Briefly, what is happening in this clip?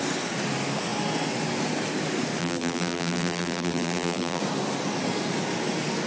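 Waterfall.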